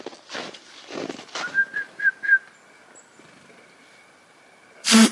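Four short whistled notes on one pitch in quick succession, then near-quiet with a faint high chirp. A brief loud vocal exclamation comes near the end.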